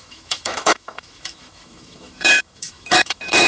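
Walnut trivet strips and a small bag of brass rivets handled and set down on a wooden workbench: a few short, sharp clinks and clacks in small clusters, the loudest in the second half.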